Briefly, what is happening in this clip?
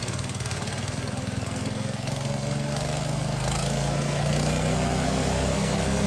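Small engine driving a multi-function forage chopper.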